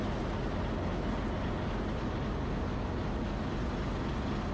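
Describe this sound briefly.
Diesel locomotive engine idling, a loud, steady, unchanging run with no revving.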